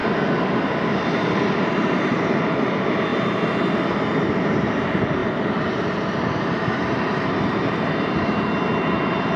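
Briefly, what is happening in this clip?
Private jet's turbine running steadily: a loud, even rush with a thin, high, steady whine on top.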